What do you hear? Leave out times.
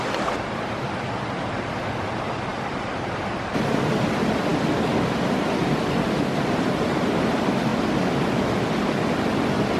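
Rushing creek water, a steady loud rush that steps up or down in level several times.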